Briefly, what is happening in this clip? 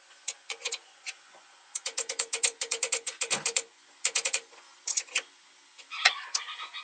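Hand work on metal machine parts: scattered clicks and taps.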